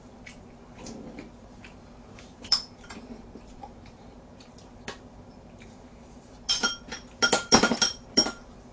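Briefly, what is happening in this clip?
Tableware clinking: chopsticks and utensils knocking against bowls and a frying pan in scattered sharp clinks, coming in small clusters.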